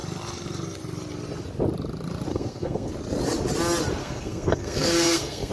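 Small youth dirt bike engine running and revving, with two louder high revs, about three and a half seconds in and again about four and a half seconds in.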